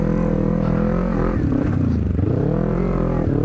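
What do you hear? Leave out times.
Motorcycle engine revving up and down again and again under changing throttle while climbing a steep dirt trail.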